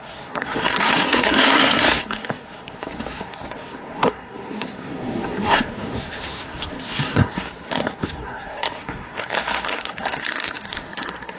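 Crinkling and rustling of something being handled, loudest for a second or so near the start, with two sharp clicks later on.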